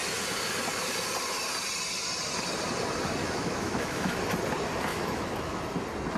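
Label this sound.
steam train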